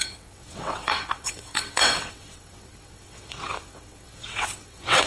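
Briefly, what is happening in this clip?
Wooden spoon scraping soft boiled potato off the underside of a metal mesh sieve into a glass bowl: about a dozen irregular short, crunchy scrapes.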